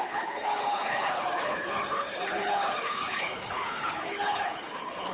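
Wrestling crowd shouting and chattering, many voices overlapping with no single clear speaker.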